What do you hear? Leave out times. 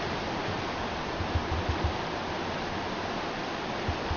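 Steady rush of running water, like a river or creek, with a few soft low thumps in small clusters.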